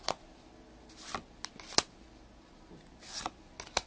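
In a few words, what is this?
trading cards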